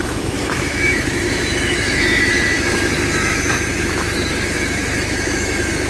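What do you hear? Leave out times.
Steady low rumble at a level crossing with its barriers down and warning lights flashing.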